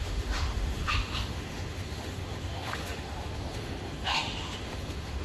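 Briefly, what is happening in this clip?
Tilapia in a floating net cage taking feed at the water surface.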